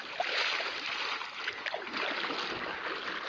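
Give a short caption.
River water splashing and sloshing as an elephant is washed in the river, a continuous busy wash of splashes with many short slaps of water.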